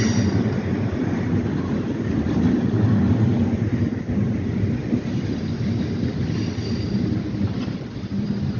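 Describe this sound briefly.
LIRR M7 electric passenger train passing at close range.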